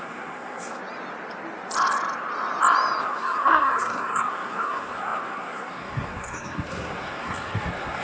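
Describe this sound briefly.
Long-tailed tits of Hokkaido's white-headed race (shima-enaga) giving many thin, very high, short calls, scattered throughout.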